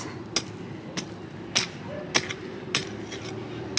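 Metal hand hoe chopping into hard clay soil: about seven evenly spaced strikes, a little more than half a second apart.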